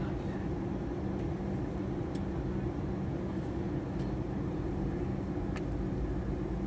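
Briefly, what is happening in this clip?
Steady in-cabin noise of a Boeing 737-800 in descent: airflow and CFM56-7B engine noise with a constant low hum, heard through the cabin.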